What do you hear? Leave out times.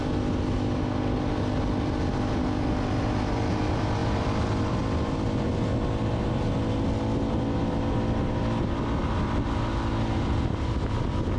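Motorcycle engine running steadily at cruising speed over a steady low rush of noise.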